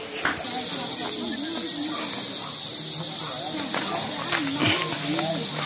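A steady, high-pitched chorus of insects chirping with a fast pulsing beat. It sets in just under half a second in, with faint distant voices talking under it.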